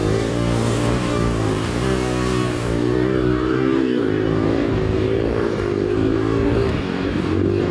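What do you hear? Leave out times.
Quad bike (ATV) engine running under load, its pitch rising and falling with the throttle.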